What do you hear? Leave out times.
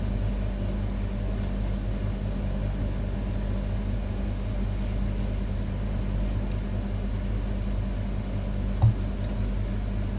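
Steady low machine hum in the background.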